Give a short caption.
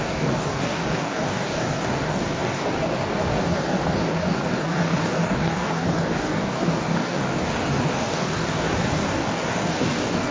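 Diesel train engine idling steadily while the train stands at a halt, heard from inside a passenger coach.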